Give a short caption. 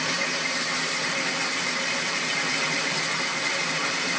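South Bend 13-inch lathe running steadily at its slowest speed while a high-speed steel bit takes a 0.100-inch-deep cut in 1117 steel. Its drive motor adds a screeching sound from worn bearings that need replacing.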